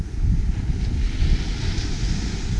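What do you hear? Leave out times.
Wind buffeting the camera's microphone: a heavy, uneven low rumble that swells and dips, with ocean surf washing underneath.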